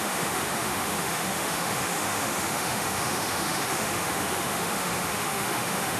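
Shallow river water rushing steadily over a low, wide rock step: the continuous even rush of a small cascade.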